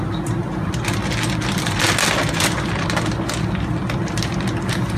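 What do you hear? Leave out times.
Clear plastic parts bags crinkling and rustling as they are handled, with a few short sharp crackles.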